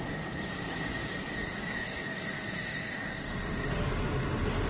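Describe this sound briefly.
F-16 fighter jet's engine running on the runway: a steady high whine over a rushing noise.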